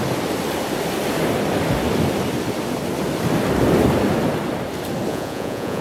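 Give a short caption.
Rushing, churning water of a cruise ship's wake, with wind buffeting the microphone.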